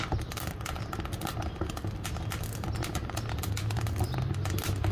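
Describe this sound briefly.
Wood fire crackling in the firebox of a brick wood-burning cook stove: a dense, irregular run of small pops from the burning boards over a low steady rumble.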